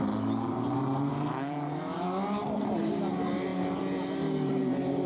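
Several BMW E36 rallycross cars' engines racing around the track, heard together at a distance. The engines rise and fall in pitch over and over as they accelerate and change gear.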